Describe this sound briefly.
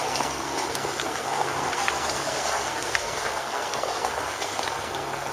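Steady rush of river water flowing through rippled, broken stretches, an even hiss with a few faint scattered ticks.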